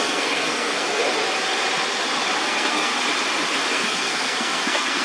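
Steady outdoor background hiss with faint, high, constant tones running through it, and no distinct events.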